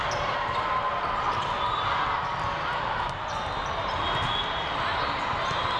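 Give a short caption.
Steady din of a large hall full of volleyball matches: volleyballs being struck and bouncing on the courts, with short squeaks and a murmur of many voices underneath.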